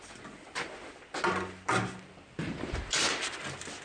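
A few short scuffing and rubbing noises. The loudest comes about three seconds in.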